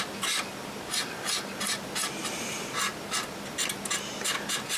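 Cotton bud rubbing over a plastic model tank's hull in short, irregular strokes, about three a second, wiping excess wash off the raised surfaces.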